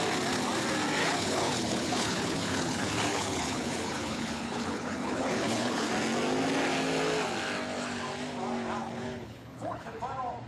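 A pack of winged sprint cars' V8 engines running as the field rolls around the dirt oval. The pitch rises and falls as cars pass, and the sound is loud for most of the stretch, easing about nine and a half seconds in as a PA announcer's voice comes through.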